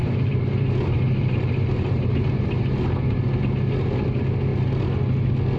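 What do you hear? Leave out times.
Diesel-electric locomotive running steadily at speed under a constant engine drone with a strong low hum, mixed with wheel-on-rail and rushing-air noise.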